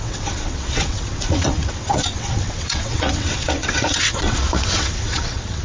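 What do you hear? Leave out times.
Irregular light clicks and knocks of hands and tools on metal parts under a car, over a low steady hum.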